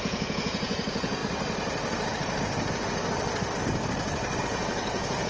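Vintage motorcycle with a sidecar running along at a steady pace, its engine beating in an even, rapid chug.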